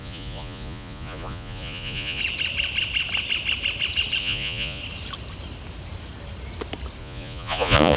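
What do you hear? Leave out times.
Pond-side ambience.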